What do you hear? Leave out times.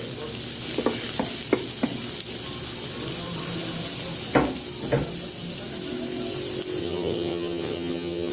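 Sliced vegetable strips frying in hot oil in a nonstick pot.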